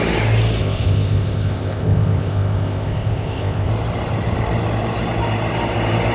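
Tractor engines running steadily as tractors drive past one after another, one passing close near the start.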